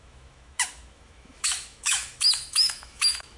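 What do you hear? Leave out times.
Dog's squeaky toy squeaking over and over as a pit bull chomps on it. Each squeak is short and falls in pitch.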